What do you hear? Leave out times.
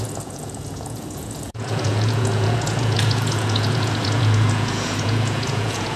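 Thick curry gravy simmering and bubbling in a pot on the stove, over a steady low hum.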